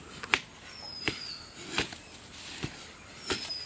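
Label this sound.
knocking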